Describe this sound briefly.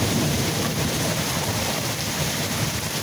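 Steady rain falling, with rolling thunder low in the background.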